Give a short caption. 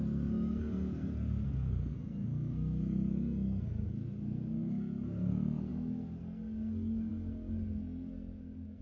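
Small motor scooter engine running close by, its pitch rising and falling over and over as the throttle is opened and eased off.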